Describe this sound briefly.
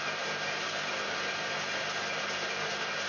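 Laser tattoo-removal equipment running: a steady blowing hiss from the cooling-air blower and laser unit, with faint rapid ticks over it.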